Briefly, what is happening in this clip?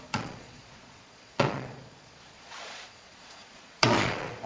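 Steel parts of a common rail injector clamping device being adjusted and clamped by hand: a string of sharp metallic knocks and clicks.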